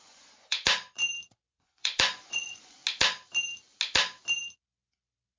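Four sharp double knocks about a second apart, each followed by a brief high ring like a clink. Faint hiss comes before and after, and the sound cuts to dead silence twice.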